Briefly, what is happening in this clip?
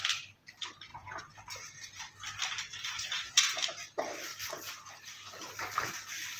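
A cat crunching dry kibble from a bowl, in short irregular runs of crackly chewing with brief pauses between.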